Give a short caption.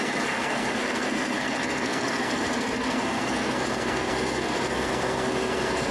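Cummins ISX15 inline six-cylinder diesel engine idling steadily on a test stand just after starting, with a faint steady high whine over the engine note.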